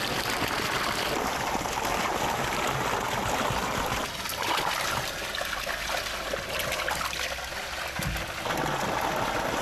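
Water trickling and splashing in large aluminium basins as goat brains are rinsed by hand, with a few brief sharper splashes.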